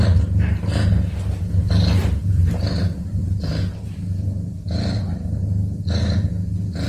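Cat purring: a steady low rumble with a breathy pulse about once a second as the cat breathes in and out.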